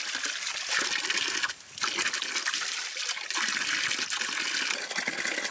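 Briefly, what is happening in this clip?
Water running from a pipe spout and splashing onto a stone slab and over chayote roots as they are rinsed and rubbed by hand, with short splashes and knocks as the roots are handled.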